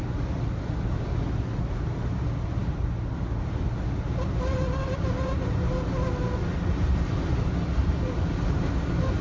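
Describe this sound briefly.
Wind howling at the upper left corner of a 2016 Toyota Tacoma's driver-side door at highway speed. It is a wavering whistle over the steady rumble of road and wind noise in the cab.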